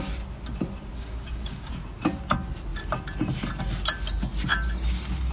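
Light metallic clinks and knocks as a brake caliper is worked down over new brake pads on a VW Polo's front brake, the steel parts tapping against each other about a dozen times, irregularly.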